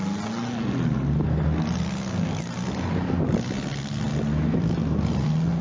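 Several small demolition-derby cars' engines revving up and down over one another, with a sharp bang about three seconds in.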